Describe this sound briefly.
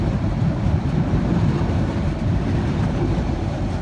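Passenger coaches of a diesel-hauled intercity express passing through a station without stopping, wheels rumbling on the rails.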